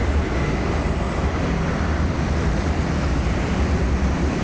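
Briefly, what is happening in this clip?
Steady, loud rumble of heavy road traffic, even throughout, with faint tones of passing vehicles drifting up and down in it.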